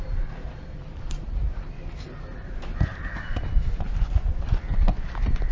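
Wind rumbling on the microphone, with scattered light knocks and a brief bird call about two and a half seconds in.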